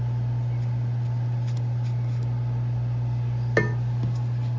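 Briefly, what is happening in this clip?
A steady low hum runs under faint handling of phyllo pastry being spread with cream and folded.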